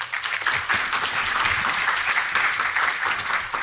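Audience applauding at the end of a talk: a dense, steady patter of many hands clapping.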